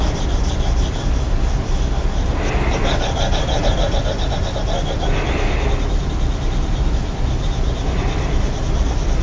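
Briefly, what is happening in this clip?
Graphite pencil scratching across paper in continuous quick back-and-forth strokes, shading in a patch of parallel hatching.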